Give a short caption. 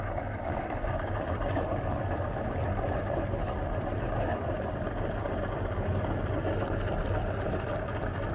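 Electric meat grinder running steadily under load, forcing ice cream and wafer through its cutting plate.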